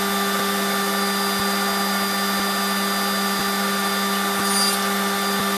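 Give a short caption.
Table saw running with a steady hum.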